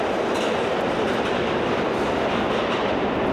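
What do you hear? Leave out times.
Train of R68 subway cars departing an underground station, running past with a steady, loud rolling noise of wheels on rail.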